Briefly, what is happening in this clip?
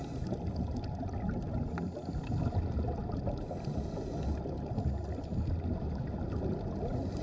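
Underwater bubbling and gurgling of a scuba diver's exhaled air.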